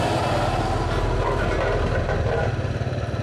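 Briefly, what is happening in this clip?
Motorcycle engine running steadily on the move, with rushing road and wind noise.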